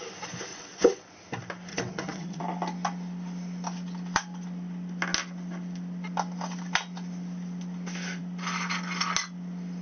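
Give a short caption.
Groceries unpacked from a plastic shopping bag and stowed in wooden cabinets: the bag rustling, with clinks and knocks of cans and containers.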